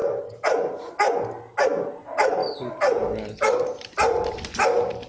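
A dog barking over and over in a steady rhythm, about ten barks at roughly one every half second, each bark echoing briefly.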